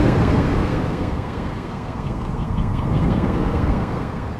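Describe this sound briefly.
Ocean waves washing in.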